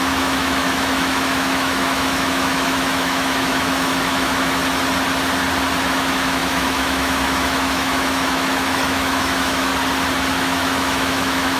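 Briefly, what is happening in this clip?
Steady hum of running industrial machinery: one constant low tone over an even hiss, with no change in pitch or level.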